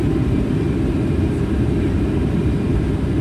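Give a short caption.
Boeing 757 jet engines spooling up to takeoff thrust, heard from inside the cabin.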